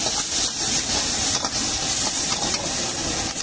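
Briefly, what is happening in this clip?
Hot oil sizzling hard in a wok as chopped vegetables are stir-fried, with a metal ladle scraping and knocking against the wok a few times.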